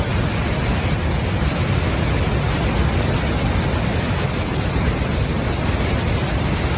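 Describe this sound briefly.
Steady, loud rush of a flash-flooded river: a torrent of muddy floodwater pouring past, unchanging throughout.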